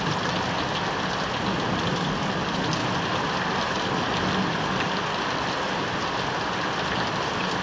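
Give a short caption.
Steady rain pouring down in a thunderstorm, drops pattering on nearby surfaces.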